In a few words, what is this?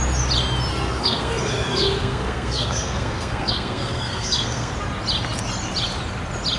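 bird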